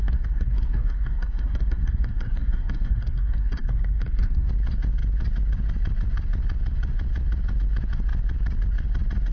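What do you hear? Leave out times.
Small boat's engine running steadily at an even speed, a loud continuous rumble with no change in pitch.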